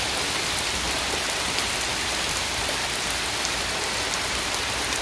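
Rain falling hard, heard as a steady even hiss with scattered sharper drop ticks.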